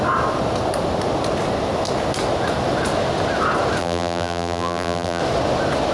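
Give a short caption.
Pileated woodpecker pecking at the bark of a pine trunk: scattered, irregular sharp taps over a steady background hiss, with a few faint short calls.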